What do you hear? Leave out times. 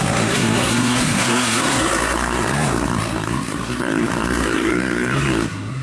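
A motor vehicle's engine running and gradually getting louder, its pitch rising and falling as it speeds up and eases off.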